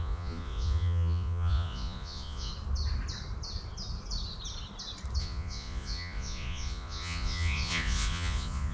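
A songbird singing a long run of short, evenly spaced high notes, about three to four a second, which stops about three quarters of the way through; a few brief knocks or rustles follow near the end.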